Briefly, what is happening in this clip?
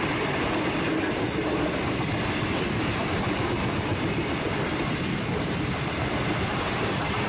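Grain hopper wagons of a wheat train rolling past close by: a loud, steady noise of steel wheels running on the rails.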